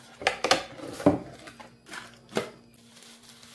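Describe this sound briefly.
Packaging being handled as a microphone is unboxed.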